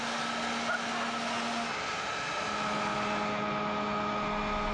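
A 2800-watt electric leaf blower running flat out, a steady motor whine over a rush of air, driving burning steel wool into a shower of sparks. The whine settles a little lower in pitch one and a half to two and a half seconds in.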